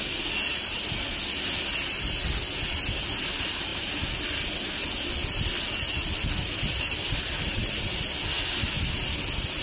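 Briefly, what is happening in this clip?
High-speed air-turbine dental handpiece running with its water spray, a diamond bur cutting a model central incisor: a steady high hiss with a thin, slightly wavering whine on top.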